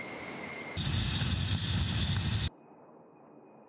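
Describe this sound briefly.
A run of abruptly cut sounds from a military exercise.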